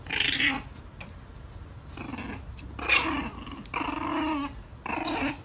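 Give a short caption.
French bulldog puppies growling at each other as they play-fight, in short rough bursts one after another.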